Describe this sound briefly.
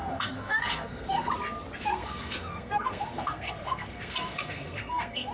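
Helmeted guineafowl calling in a busy run of short, overlapping calls.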